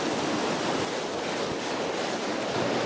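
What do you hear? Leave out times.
Ocean surf washing steadily against a rocky shoreline.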